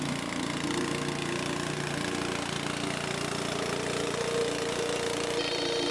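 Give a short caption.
Small gasoline engine of a Swisher log splitter running steadily at idle.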